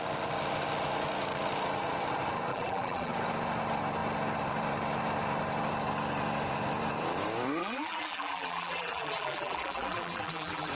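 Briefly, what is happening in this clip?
1976 Suzuki GT750's liquid-cooled two-stroke three-cylinder engine idling steadily, freshly restored and just started.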